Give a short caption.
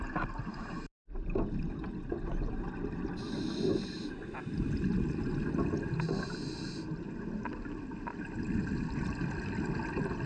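Underwater sound picked up by a diver's camera: a steady low rumbling water noise.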